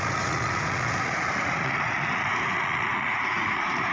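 Swaraj 855 tractor's three-cylinder diesel engine running under load as it pulls a loaded trolley through a field. Its steady low hum loosens about a second in.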